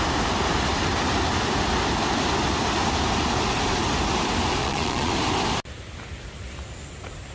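Rushing creek water, a steady full hiss, which cuts off abruptly about five and a half seconds in. What follows is a much quieter trail ambience with faint footsteps on a dirt path.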